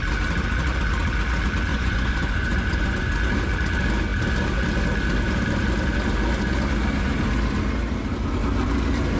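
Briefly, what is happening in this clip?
Dirt late model's V8 racing engine running steadily in the pits, a loud, even rumble with a steady higher whine over it.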